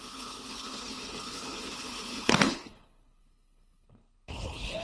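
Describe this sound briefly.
Cordless drill with a hole saw cutting into a thin plastic container lid, running in stretches with a steady motor whine and stopping and starting in short bursts between them.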